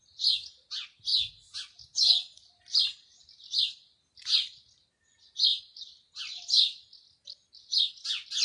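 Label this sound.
bird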